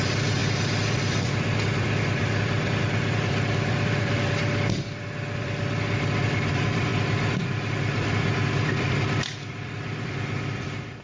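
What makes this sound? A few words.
motor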